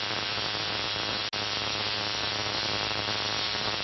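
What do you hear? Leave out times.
Lakhovsky multiple wave oscillator running with its spark gap firing: a steady buzzing hiss over a mains hum.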